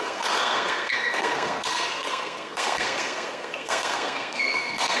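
Badminton rally: sharp cracks of rackets striking the shuttlecock about once a second, mixed with players' shoes squeaking and thudding on the court floor, each hit ringing briefly in a large sports hall.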